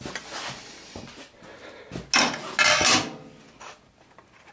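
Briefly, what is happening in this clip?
Handling noises on a steel machine table: a few scrapes and clatters.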